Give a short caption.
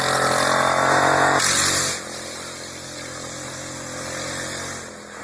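Yamaha Grizzly 700 ATV on Tatou 4S snow tracks being driven across snow.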